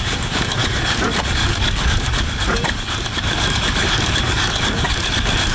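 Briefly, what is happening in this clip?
Antique stationary gas engines running: first a small vertical Fairbanks-Morse engine with spinning flywheels, a steady low chugging with rapid mechanical clatter and a thin high tone.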